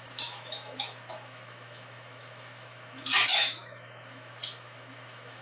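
Trading cards handled in clear plastic sleeves: a few light clicks and rustles, then one louder plastic swish about three seconds in as a card is slid into a sleeve or top loader. A steady low hum runs underneath.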